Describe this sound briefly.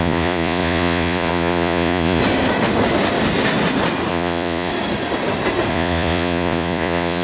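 Covered hopper cars of a long freight train rolling past at close range: a steady rumble of steel wheels on rail, with a constant clickety-clack from the wheels crossing rail joints.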